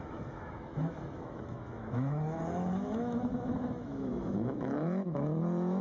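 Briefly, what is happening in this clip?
Rally car engine at full throttle, revving up through the gears.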